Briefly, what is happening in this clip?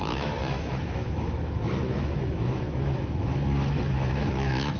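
Busy street noise: motor vehicle engines running and revving, with people's voices in the crowd.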